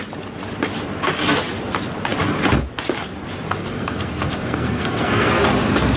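A plastic scraper and hands scraping and kneading damp, crumbly carp-bait dough in a plastic basin, with scattered scrapes and clicks of the scraper against the basin and one louder thump about three seconds in.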